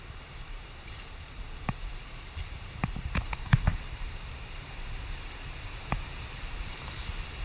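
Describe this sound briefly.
Steady rush of river water around an oar raft running toward a whitewater rapid, growing a little louder. A few sharp knocks cut through it.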